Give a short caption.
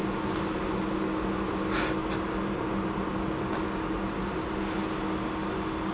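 Steady mechanical hum and rushing noise from a building's mechanical unit venting steam through stainless exhaust stacks.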